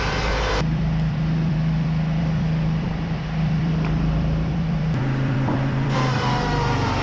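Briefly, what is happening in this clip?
Engine-driven Wood-Mizer sawmill machinery running with a steady mechanical drone, as cedar boards are milled.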